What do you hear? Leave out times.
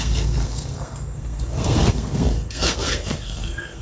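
Soil mix being scooped up and tipped into a grow bag around turmeric plants: a string of short scrapes and rustles.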